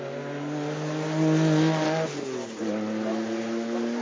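Porsche 961's 2.9-litre twin-turbo flat-six race engine accelerating hard past, rising in pitch and loudest about one and a half seconds in. Just after two seconds the pitch falls sharply as the car goes by, then climbs steadily again as it pulls away.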